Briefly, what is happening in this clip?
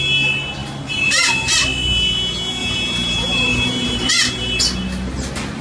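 Parrot squawking.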